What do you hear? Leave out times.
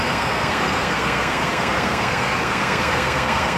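Engines running steadily in a boat's engine room: an unbroken mechanical drone with a faint steady high whine above it.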